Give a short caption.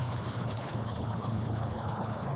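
Insects in the garden trilling: a thin, high, finely pulsed trill over a steady outdoor hiss.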